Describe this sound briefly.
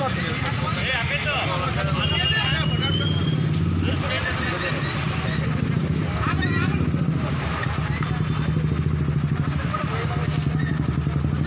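A man speaking loudly into news microphones over a steady low rumble of motor vehicle engines from street traffic.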